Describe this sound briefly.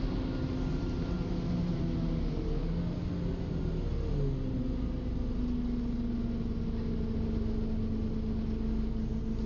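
Scania N230UD Omnicity double-decker bus's diesel engine and driveline heard from inside the upper deck while the bus is under way, the engine note rising and falling with changes in speed.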